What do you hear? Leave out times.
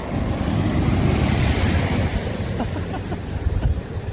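A car driving fast through deep floodwater, its wheels throwing up heavy spray.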